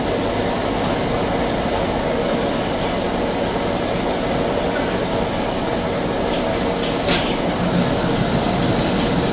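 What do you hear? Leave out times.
Steady noise of a restaurant kitchen's gas wok burners and overhead extraction hood running.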